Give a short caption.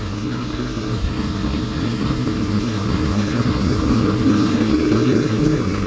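Electric locomotive-hauled passenger train running past along a station platform.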